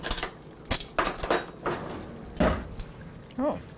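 Spoon clinking and knocking against a cooking pan while the sauce is stirred and scooped for a taste: a string of short, separate clinks, the sharpest a little past halfway.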